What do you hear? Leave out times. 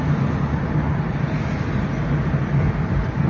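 Engine and tyre noise of a moving car, heard from inside its cabin: a steady low hum.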